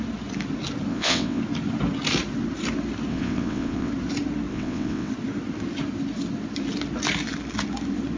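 Self-adhesive faux-leather repair strips rustling and crackling as they are pressed and smoothed onto a sofa armrest by hand, with a few sharp clicks, the loudest about a second in. A steady low hum runs underneath.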